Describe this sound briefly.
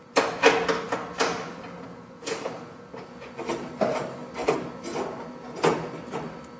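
Wire shelf supports clicking and clanking against the stainless steel oven chamber of a countertop convection oven as they are fitted back in by hand. The metal knocks are irregular.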